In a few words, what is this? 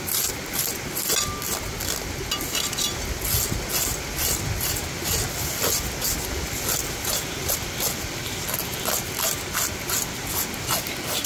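scraping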